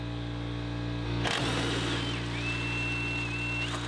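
Impact wrench running on a Ferrari 360 engine-mount nut, starting about one and a half seconds in: a high motor whine that drops in pitch as the tool loads up, then climbs back near the end as the nut breaks free. A steady low hum runs underneath throughout.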